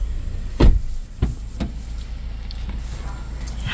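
A car's rear passenger door shut with one solid thud about a second in, heard from inside the cabin, followed by two lighter knocks.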